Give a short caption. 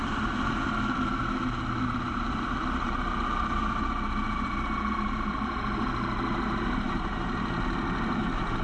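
Motorcycle engine running while riding, with wind and road noise.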